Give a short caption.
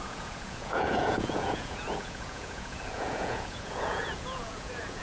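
Open-bush wildlife ambience: a steady high-pitched trill and scattered short chirps.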